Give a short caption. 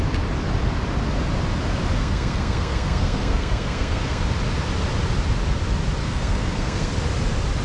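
Steady roar of Chitrakote Falls on the Indravati River, the wide waterfall in heavy, muddy flow.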